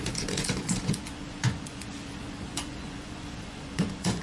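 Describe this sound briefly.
Small sharp clicks and taps of a precision screwdriver working the tiny screws that hold a laptop's battery in place.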